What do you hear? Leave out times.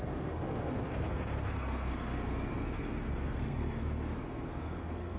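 Jet engines of a twin-engine wide-body airliner running at taxi power as it rolls past.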